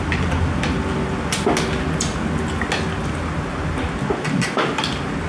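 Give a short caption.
Fork and knife clinking and scraping on ceramic plates while food is cut, with about eight sharp clinks spread through.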